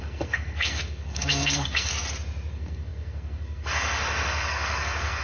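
A few light tool clicks, then about four seconds in a sudden steady hiss of pressurized hydraulic oil and air rushing out of a loosened fitting on the excavator's swing motor: the hydraulic tank still held pressure and had not been relieved.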